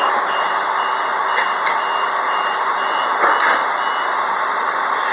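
Door-closing warning beeper on a Queensland Rail IMU 160 series electric train: a high beep repeating about twice a second, stopping a little past two and a half seconds in as the sliding doors shut with a thud.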